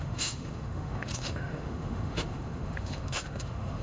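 People eating rice vermicelli noodles: several short slurps of noodle strands, with chewing and a light utensil click, over a steady low rumble.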